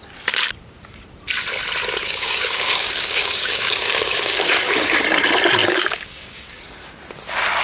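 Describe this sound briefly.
Water splashing and trickling as cleaned crab pieces are rinsed by hand in a bowl of water. It comes in several spells.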